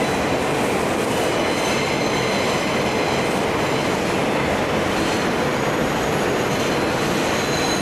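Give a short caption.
R142 subway train running through a tunnel, heard from inside the car as a steady rumble. Its steel wheels squeal against the rails in high, thin tones that come and go.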